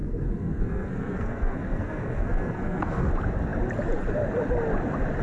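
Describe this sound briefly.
Rushing, churning water of an outdoor wild-water rapids channel, heard from a camera riding at the water's surface, with splashing and wind buffeting the microphone.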